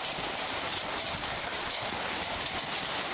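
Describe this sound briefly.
Heavy hail pelting a high-rise apartment balcony: a dense, steady clatter of hailstones striking the floor.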